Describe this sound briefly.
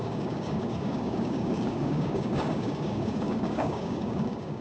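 Ffestiniog Railway gravity-run slate wagons freewheeling downhill on narrow-gauge track, heard from aboard a wagon: a steady rumble and rattle of iron wheels on the rails.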